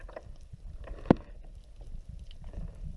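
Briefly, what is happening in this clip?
Muffled underwater noise picked up by a GoPro held below the surface beside a kayak.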